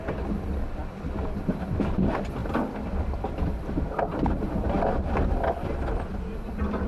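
Suzuki Jimny crawling over a rock step, heard from inside the cab: its engine runs low under load while the body and suspension clatter and knock as it lurches over the rock. There are several sharp knocks, the loudest about four seconds in.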